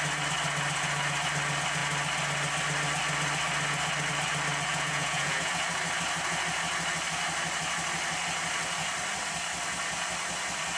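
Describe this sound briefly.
Model 'Minnie'-type traction engine running on compressed air, its crankshaft, motion work and gearing turning, with a constant hiss from an air leak near the cylinder.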